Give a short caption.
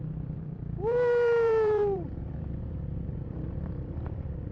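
Honda Tiger motorcycle's single-cylinder four-stroke engine running steadily as the bike rides along, with some clatter over rough ground.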